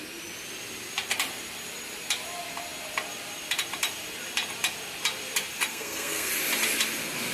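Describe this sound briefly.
Metal clicks and clinks of a hand tool working the bolts on the steel frame of a packing machine's tube feeding chute, in quick irregular bunches.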